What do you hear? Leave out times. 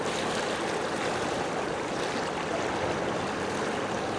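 A few faint high chirps.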